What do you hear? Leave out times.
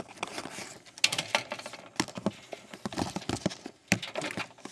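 Window sash and screen being worked by hand: a string of rattles, clicks and knocks.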